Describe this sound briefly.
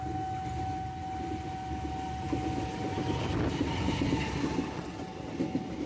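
Passenger train running over a level crossing.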